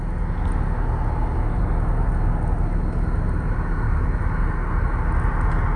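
Steady background noise: a low rumble with an even hiss.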